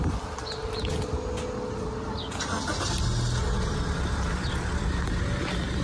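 Street traffic: a car's engine running nearby as a steady low rumble, with a louder rush about two and a half seconds in.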